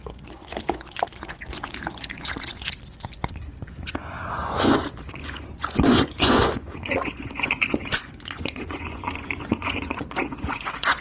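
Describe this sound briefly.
Close-miked slurping and chewing of wide, flat glass noodles coated in spicy tteokbokki sauce: wet mouth sounds throughout, with several loud slurps.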